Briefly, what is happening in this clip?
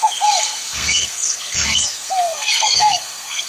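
Several birds chirping and calling.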